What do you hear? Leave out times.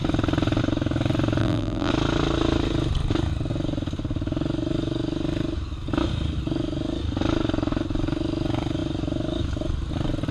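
Off-road motorcycle engine running at low trail speed on the rider's own bike, with the bike clattering over rocks and roots.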